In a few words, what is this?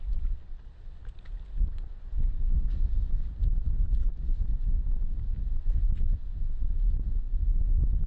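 goat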